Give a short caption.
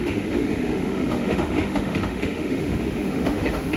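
Heritage steam train's coaches running past on the adjacent track: a steady rumble of wheels with rapid clickety-clack over the rail joints.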